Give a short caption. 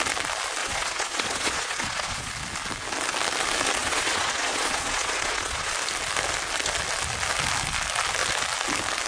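Steady rain falling on tent fabric and wet grass.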